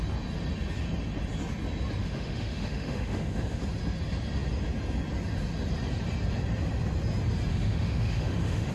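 Freight train of covered hopper cars rolling past, a steady low rumble of steel wheels on the rails.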